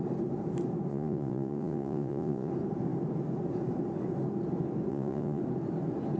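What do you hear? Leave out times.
Steady in-flight cabin drone of a Boeing 737-400, its CFM56-3 jet engines and the rush of air over the fuselage heard inside the cabin from a seat over the wing. The noise is even and unbroken, a low rumble with a steady hum in it.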